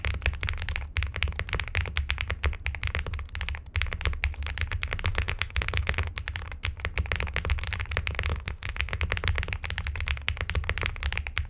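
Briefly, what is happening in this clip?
Continuous fast typing on an XVX K75 Pro mechanical keyboard with a CNC aluminium case, XVX Medium Purple switches and Cherry-profile double-shot PBT keycaps: a dense, unbroken stream of keystrokes.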